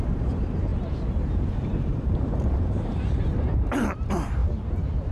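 Steady low outdoor rumble with background voices. About three and a half seconds in, a person's voice gives two short bursts, each falling in pitch.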